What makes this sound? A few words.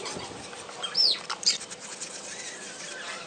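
cement float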